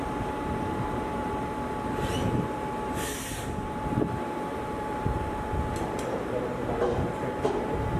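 CNC lathe running with a steady mechanical hum and a constant whine. A short hiss comes about three seconds in, and a few light clicks follow near the end.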